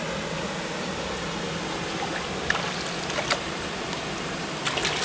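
A hooked trout splashing and thrashing at the water's surface as it is brought to a landing net. There are a few small splashes around two and a half seconds in, then a longer bout of splashing near the end, over a steady background hiss.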